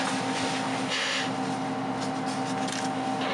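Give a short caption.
Plastic packaging and a phone back-protector film handled and peeled, in short crinkling rustles with a few light ticks.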